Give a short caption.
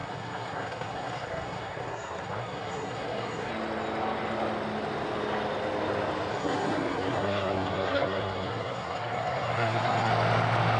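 Douglas C-47A Skytrain (DC-3)'s two Pratt & Whitney R-1830 Twin Wasp radial engines running as the aircraft taxis: a steady rushing drone that grows louder.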